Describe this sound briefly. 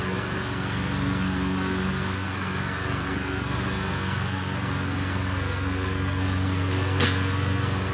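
Toro Recycler walk-behind lawn mower's single-cylinder four-stroke engine running steadily under mowing load.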